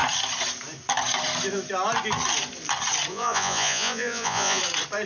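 A spatula scraping and scooping thick, fully reduced milk (khoya) out of a large pan in repeated rough strokes, with a sizzle from the hot pan.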